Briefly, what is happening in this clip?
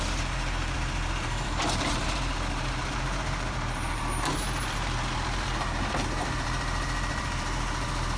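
Side-loading garbage truck's engine running steadily while its automatic arm grabs a wheelie bin and lifts it over the hopper.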